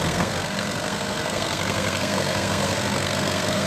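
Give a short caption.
Diesel engine of a Swaraj farm tractor running steadily under load as it pulls a trolley of soil over heaps of earth.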